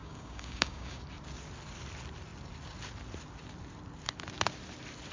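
Gloved hand rustling through stinging nettle plants, with sharp snaps of nettle tops being picked off: one about half a second in and a quick cluster of three or four near the end.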